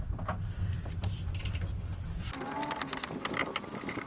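A half-inch drive ratchet on a 13 mm bolt, clicking and rattling as it is worked back and forth to break the bolt loose. The first two and a half seconds hold a steady low hum with a few ticks, then a dense run of sharp clicks.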